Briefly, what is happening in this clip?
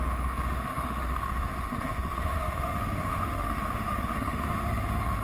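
KTM 690 Enduro single-cylinder motorcycle running steadily while riding along a dirt track, with road and wind noise.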